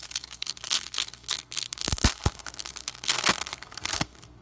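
Foil wrapper of a sticker pack being torn open and crumpled by hand: a dense run of crinkling and crackling that stops about four seconds in, with two heavier bumps around two seconds in.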